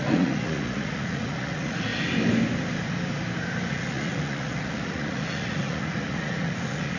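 A steady low mechanical hum, like ventilation or equipment in the enclosure, with two or three brief soft scuffs as the giant panda and her cub wrestle on the straw.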